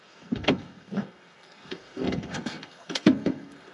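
Several scattered knocks and clicks of handling in an aluminium fishing boat as an angler holds his rod.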